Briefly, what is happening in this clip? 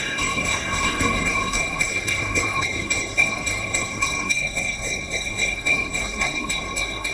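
EMD GP38-2 diesel freight locomotives.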